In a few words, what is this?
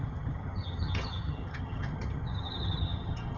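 animal call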